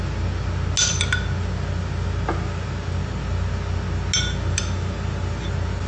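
Metal spoon clinking against dishes while biryani gravy is ladled onto rice: two pairs of sharp clinks about three seconds apart, over a low steady hum.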